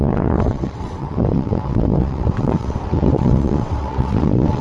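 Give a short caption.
Wind buffeting the microphone of a camera mounted on a slowly moving ride, an irregular gusty low rumble with rattly flutter throughout.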